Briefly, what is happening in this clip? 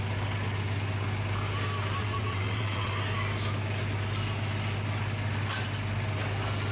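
Steady low drone of an idling truck engine.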